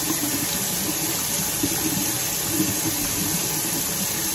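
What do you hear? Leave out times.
Kitchen sink faucet running steadily.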